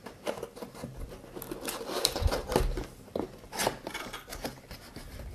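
Cardboard box being opened by hand: the flaps are pulled open with irregular scraping, rustling and sharp clicks of cardboard, loudest about one and a half to two and a half seconds in.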